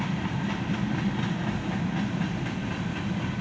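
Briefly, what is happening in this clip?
Freight train cars rolling steadily across a road crossing.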